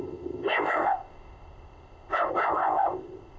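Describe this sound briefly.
A puppy barking in play: three quick runs of short, high-pitched barks, with a low growl just before the first run.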